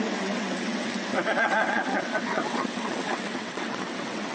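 Steady mechanical running noise of a ropeway cable car cabin travelling along its cable, with faint voices briefly about one and a half seconds in.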